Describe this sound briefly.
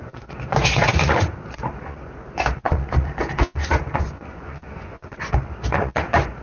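Knife scraping and knocking on a plastic cutting board as a milkfish is cut open and cleaned.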